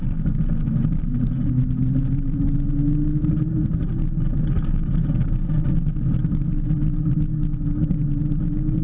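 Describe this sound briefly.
Cromotor direct-drive hub motor on an electric motorbike whining while riding at speed, over a steady low rumble of wind and tyres.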